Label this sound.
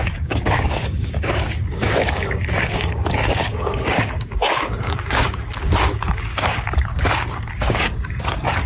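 footsteps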